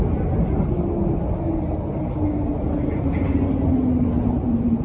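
London Underground 1972 Stock train running into a station, a steady loud rumble under a whine that falls slowly in pitch as the train slows.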